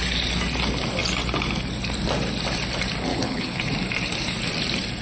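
Lobster pieces sizzling in hot olive oil as they sauté: a faint, steady frying hiss with scattered small pops.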